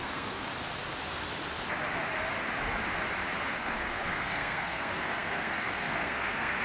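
Waterfall pouring down a rock face onto boulders: a steady rushing of falling water. About one and a half seconds in it becomes abruptly louder and brighter.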